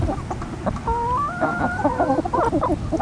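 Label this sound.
chicken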